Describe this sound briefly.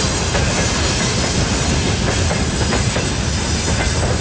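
Freight train passing behind a 2TE116 diesel locomotive.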